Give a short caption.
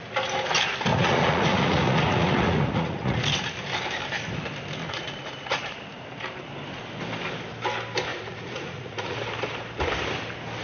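Compact Bobcat excavator demolishing a wood-frame house: its engine hums steadily while timber cracks and splinters and debris clatters.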